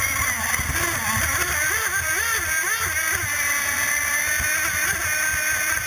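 CMB91RS two-stroke nitro-methanol marine engine of a radio-controlled offshore race boat running at high speed, its pitch wavering up and down a few times about one and a half to two and a half seconds in, over the rush of the hull and spray on choppy water.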